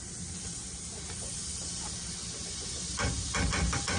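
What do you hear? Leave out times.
Margarine sizzling in a hot pan.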